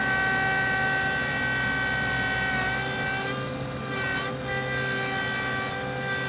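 John Deere 2038R compact tractor's three-cylinder diesel at full throttle, pulling a two-bottom plow, running with a steady whine. Its pitch dips and shifts around the middle, and it fades slowly as the tractor moves away.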